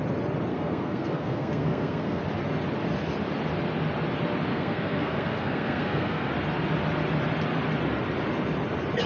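Steady in-flight cabin noise of an Embraer E190-E2 airliner: the rush of air past the fuselage and the drone of its Pratt & Whitney geared turbofan engines, with a low hum underneath. A few short clicks sound near the end.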